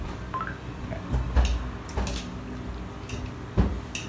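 Eating sounds as a person eats spicy instant noodles: scattered clicks and small knocks, with a low thump about one and a half seconds in and another near the end.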